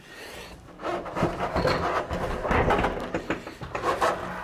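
Irregular scraping and rubbing with scattered light knocks, starting about a second in and easing off near the end.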